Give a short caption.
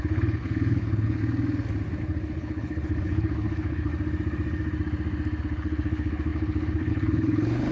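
ATV engine running as the machine rides a rough trail, its pitch rising and falling with the throttle.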